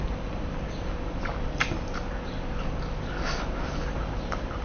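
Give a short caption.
Soft clicks and smacks of someone eating rice and fried fish by hand and chewing, over a steady high-pitched insect drone.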